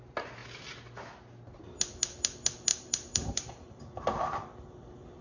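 Gas hob's spark igniter ticking, about eight quick clicks at some five a second, as a burner is lit. Then aluminium pans clatter on the burner grates, ending with one sharp clank near the end.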